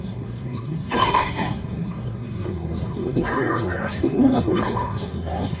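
Chickens clucking and calling in short bursts, about a second in and again in the middle, over rapid high chirping and a steady high whine.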